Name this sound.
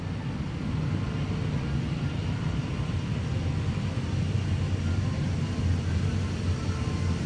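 air conditioning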